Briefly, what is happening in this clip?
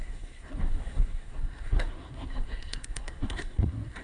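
Mountain bike riding down a rocky dirt singletrack: a low rumble of tyres on dirt with frequent knocks and rattles as the bike hits rocks and roots.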